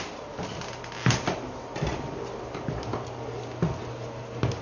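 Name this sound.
footsteps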